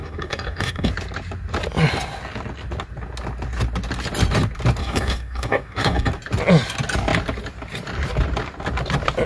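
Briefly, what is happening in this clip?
Irregular plastic clicks, taps and knocks as a Kenwood double-DIN head unit in its trim bezel is handled and pressed into the VW Touareg's dash opening.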